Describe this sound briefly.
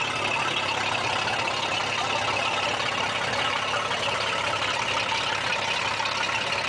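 Maxum boat's sterndrive engine running steadily out of the water, fed by a garden hose at the drive, with no change in speed.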